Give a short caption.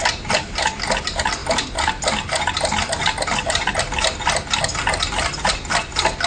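Vintage Junghans Hippo Repetition wind-up alarm clock ticking: a fast, even run of faint ticks.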